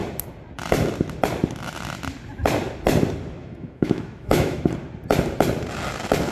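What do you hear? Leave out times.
Fireworks display.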